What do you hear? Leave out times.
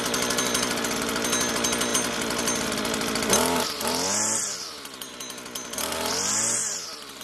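Husqvarna 323L string trimmer's small two-stroke engine running and being revved with the throttle.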